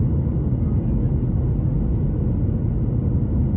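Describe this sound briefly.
Steady cabin noise of a jet airliner descending to land, heard from a window seat by the engine: a loud, even rumble of engine and rushing air with a faint steady hum above it.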